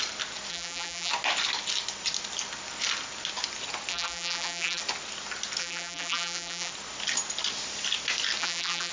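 Dog eating dry kibble from a stainless steel bowl: a run of irregular crunches and clicks as it chews and nudges the food. The loudest crunch comes about a second in.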